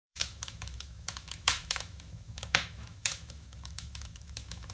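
Wood fire crackling and popping in a clay fireplace: irregular sharp pops, a few much louder than the rest, over a low steady rumble of the flames.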